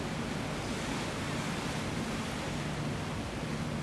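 Steady rushing noise of the sea swell and wind on the microphone, with a low steady machinery hum underneath.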